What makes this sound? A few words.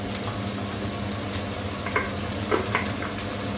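frying food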